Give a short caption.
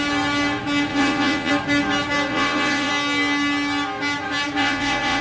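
Truck air horns blaring continuously, several sounding at once as a chord of steady tones.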